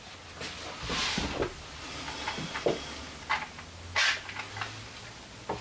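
Plywood parts being shifted and knocked against each other on a wooden workbench, with a sliding scrape about a second in. In the second half come several sharp clicks as a one-handed bar clamp is handled and set.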